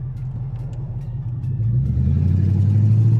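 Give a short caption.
Lexus 3UZ-FE V8, swapped into a Mercedes C230 coupe, pulling under throttle, heard from inside the cabin.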